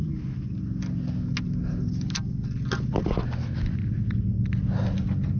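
Bow-mounted electric trolling motor humming steadily, its pitch swelling briefly at the start. A few sharp clicks and knocks sound over it, the loudest about three seconds in.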